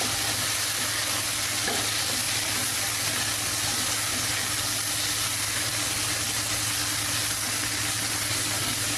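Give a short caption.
Sliced onions, green chillies and chopped tomato sizzling in hot oil in a nonstick wok, stirred with a wooden spatula: a steady frying hiss with faint scrapes of the spatula against the pan.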